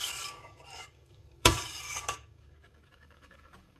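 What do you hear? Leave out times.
Cooking at a steel saucepan: a few sharp metal clinks and knocks, and longer stretches of dry, steady rasping from a hand-crank flour sifter sifting flour.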